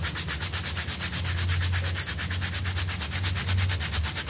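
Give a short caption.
Stiff-bristled hand brush scrubbing a wet, soapy loop-pile mat in rapid, even back-and-forth strokes, bristles rasping through the foam.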